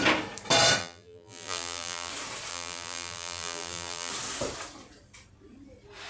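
A loud, sharp clunk about half a second in, then water running from a kitchen faucet for about three seconds before it is shut off.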